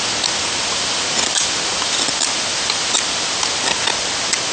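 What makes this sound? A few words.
knife whittling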